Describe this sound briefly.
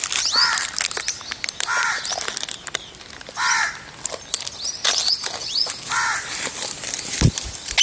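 Green parakeet calling.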